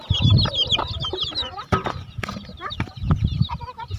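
Free-range chickens clucking, with many short high chirps over the first couple of seconds and a few sharp knocks, the loudest about four seconds in.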